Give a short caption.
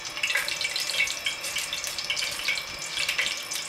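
Whole spices (cinnamon sticks, cloves, black peppercorns and black cardamom) sizzling and crackling in hot oil in a pot, with dense irregular pops, as a spatula stirs them.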